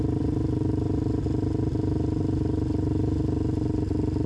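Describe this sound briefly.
Quad (ATV) engines running.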